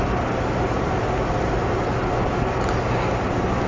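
Steady low hum with an even hiss: the room's background noise, unchanging throughout.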